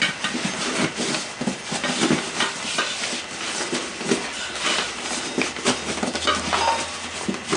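Rubber inner tube being pushed by hand into a motorcycle tyre on a spoked rim: irregular light rubbing, scuffing and small knocks of rubber against the tyre and rim.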